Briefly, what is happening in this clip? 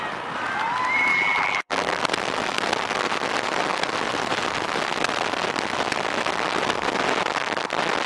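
Wind buffeting the microphone.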